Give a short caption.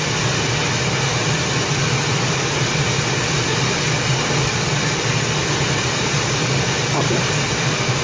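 Steady loud hiss of radio static from an SDR receiver tuned to an empty 410 MHz channel, heard through a computer speaker.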